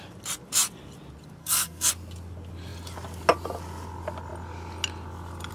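Aerosol can of WD-40 sprayed in four short hissing bursts, followed by a single sharp click about three and a half seconds in.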